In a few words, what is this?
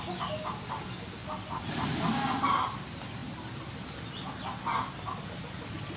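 poultry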